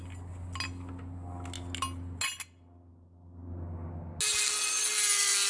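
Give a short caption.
A run of power-tool work on steel.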